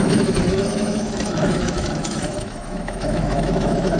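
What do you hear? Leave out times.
Scale RC rock crawler's electric motor and geared drivetrain whining at crawling speed, the pitch shifting with the throttle.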